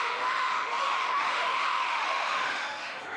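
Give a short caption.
A crowd of children shouting and cheering together, a team cheer kept up without a pause.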